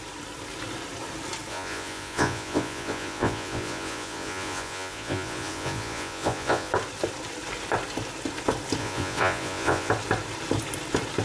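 Wooden spoon stirring chicken keema in a coated metal pot, knocking and scraping against the pot over a steady hiss of the mince cooking. The knocks come only now and then at first, then about two or three a second from about six and a half seconds in, as the keema, simmered for half an hour, is stirred to start frying it down.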